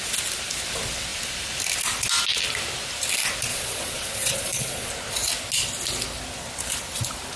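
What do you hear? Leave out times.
Pocket knife blade slicing through eastern white pine: a string of short, crisp cuts at an irregular pace, some in quick runs, as chips are taken off while whittling.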